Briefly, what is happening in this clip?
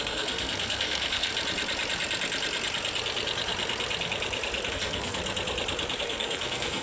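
Tai Sang multi-head computerized embroidery machine running at speed, with sequin attachments on its heads: a steady, rapid mechanical clatter of needles stitching.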